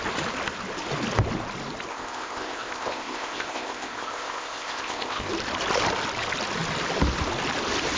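Kayak paddle strokes splashing through small whitewater riffles over the steady rush of river water and falling rain, with a few sharp knocks.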